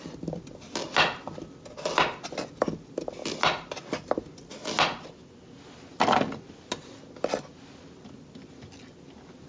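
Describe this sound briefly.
Kitchen knife chopping an onion and a carrot on a cutting board.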